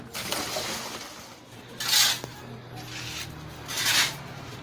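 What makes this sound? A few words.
shovel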